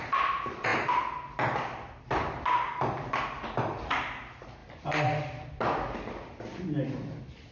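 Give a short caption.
Table tennis rallies: the ball clicks quickly back and forth off the bats and the wooden tabletop, several rallies with short pauses between them.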